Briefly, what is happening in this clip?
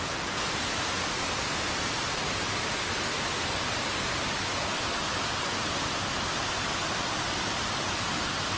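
Waterfall in heavy monsoon flow: white water pouring and cascading over rock in a loud, steady rush.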